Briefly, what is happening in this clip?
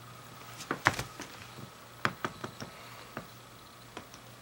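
A series of light knocks and clicks, as of objects being handled.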